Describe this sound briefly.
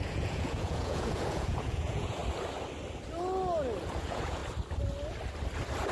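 Sea surf washing on a sandy beach in slow swells, with wind buffeting the microphone.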